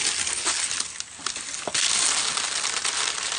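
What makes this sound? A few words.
dry leaves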